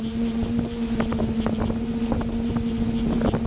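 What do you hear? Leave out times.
DJI FPV quadcopter's propellers and motors buzzing at a steady pitch, heard from on board, with wind gusting over the microphone.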